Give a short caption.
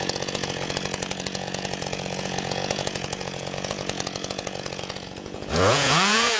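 Husqvarna 562 XP two-stroke chainsaw idling.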